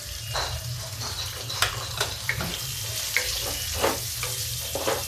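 Sliced onions sizzling in hot oil in a metal kadhai, with a wooden spatula scraping and knocking against the pan several times a second as they are stirred.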